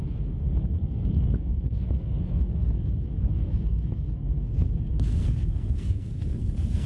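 Wind buffeting the camera microphone: a loud, steady low rumble, with a brighter rustling joining about four and a half seconds in.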